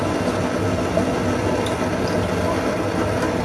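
Cumin seeds frying in hot oil in an aluminium pot: a steady sizzle as the seeds brown, stirred with a wooden spatula.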